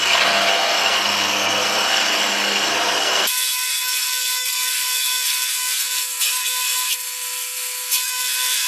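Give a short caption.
Benchtop milling machine running.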